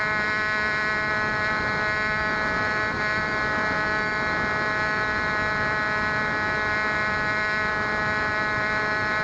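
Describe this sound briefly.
Electric motor and propeller of a Bixler RC foam plane whining steadily in flight, heard through the onboard camera, over a hiss of air noise.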